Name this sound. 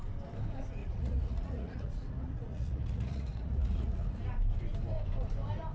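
bus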